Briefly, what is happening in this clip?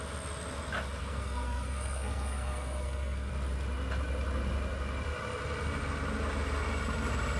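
Diesel engines of several hydraulic excavators, one of them a Komatsu, running under load while digging and swinging: a steady low rumble that swells and eases with the work, with a faint thin whine wavering in pitch above it and a few light knocks.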